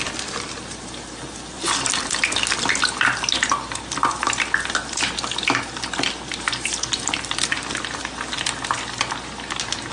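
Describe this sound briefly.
Frozen potato smileys frying in hot oil in a small kadai.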